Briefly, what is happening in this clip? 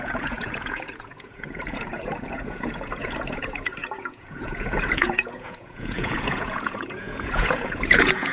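Scuba regulator breathing underwater.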